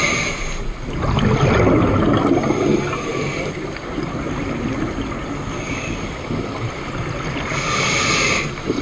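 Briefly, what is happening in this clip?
Scuba diver breathing through a regulator underwater.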